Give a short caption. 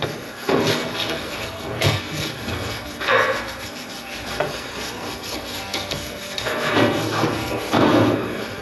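Hand polishing of a 1964 Chevelle grille.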